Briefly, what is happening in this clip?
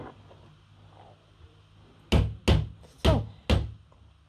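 Kitchen utensils knocking against a metal cooking pot: scattered clatter.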